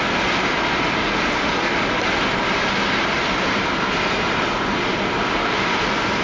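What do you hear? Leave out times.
Steady noise of airliner jet engines running at low power.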